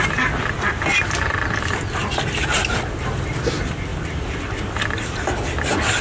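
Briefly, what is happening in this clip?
Meat cleaver chopping raw pork on a wooden chopping block.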